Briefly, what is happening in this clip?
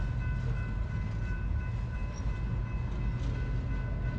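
Intermodal freight train cars rolling past with a steady low rumble and scattered clacks and knocks from the wheels. A steady high ringing whine sits over the rumble.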